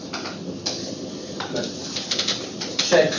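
Chalk writing on a blackboard: a run of short scratching and tapping strokes as characters are written. A short low sound about two and a half seconds in.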